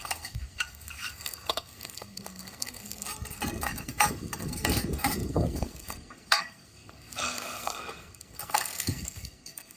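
Miniature stainless-steel kitchen utensils and small pots clinking and knocking together as they are handled, with rustling of their plastic wrappers. A louder stretch of rustling and knocking comes about halfway through.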